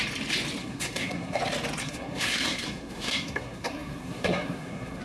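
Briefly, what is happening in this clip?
Cut lettuce rustling as it is handled and dropped into a stainless steel mixing bowl, with scattered light taps and clinks of the bowl.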